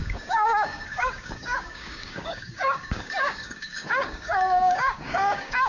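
Several hunting dogs yelping repeatedly, short high cries two or three a second, with some longer held ones and two voices overlapping near the end: hounds giving tongue as they run game.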